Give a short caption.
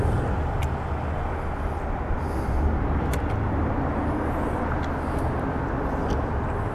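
Steady low rumble of traffic crossing the Interstate 10 highway bridge overhead, with a few faint ticks.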